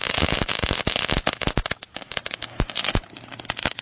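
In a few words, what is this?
firework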